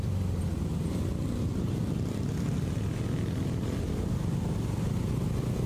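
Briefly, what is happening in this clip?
Motor scooter engine running while riding, its pitch rising and falling with the throttle over a steady rush of noise.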